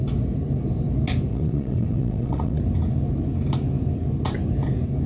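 A few sharp little clicks over a low steady room hum, with two louder ones about a second in and near the end: a Wheelock MT fire alarm horn being handled while its tone setting is changed.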